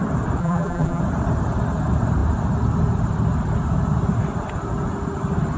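Insects trilling outdoors: a steady, high, rapidly pulsing chirr over a low, even outdoor noise, with a single sharp click about three quarters of the way through.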